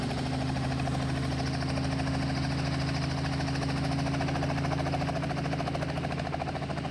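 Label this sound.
helicopter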